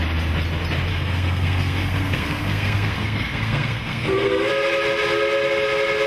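CNJ 113 steam locomotive approaching with a steady low rumble and hiss. About four seconds in, its chime steam whistle starts a long blast of several notes sounding together, held to the end, as it nears the grade crossing.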